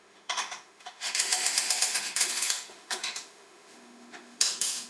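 Threaded tailstock screw of a homemade duplicating lathe being cranked by hand against a wooden spoke blank: spurts of rapid metallic clicking, the longest lasting about a second and a half.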